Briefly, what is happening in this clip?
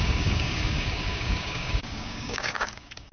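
A car's tyre rolling slowly over objects on asphalt and crushing them. Car and tyre noise is broken by sharp cracks and crunches as the things break under the wheel. The sound changes abruptly several times as one crushing clip cuts to the next.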